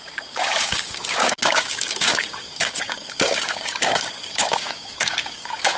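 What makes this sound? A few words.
water splashing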